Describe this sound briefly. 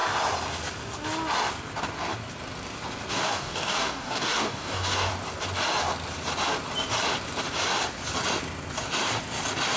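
Snow being cleared by hand.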